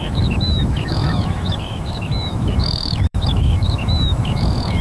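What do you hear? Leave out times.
Many small birds chirping and twittering in quick, overlapping calls, over a low rumble.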